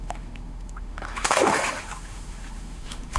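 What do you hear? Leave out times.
A carp splashing as it is released by hand into shallow pond water.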